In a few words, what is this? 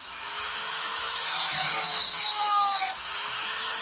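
rotary tool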